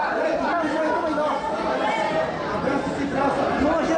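Several voices talking and calling out over one another: the spectators and coaches around a grappling mat.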